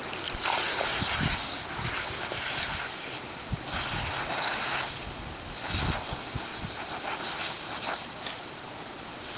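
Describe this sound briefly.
Lawn sprinkler spray hissing steadily, broken again and again by splashy bursts as two dogs bite and snap at the jet of water.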